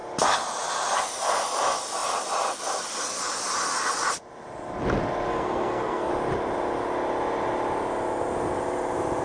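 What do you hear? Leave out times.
Harbor Freight sandblaster blasting grit against a truck cab's steel floor.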